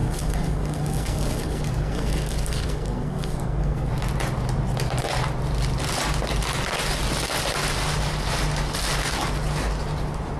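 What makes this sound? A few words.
plastic bag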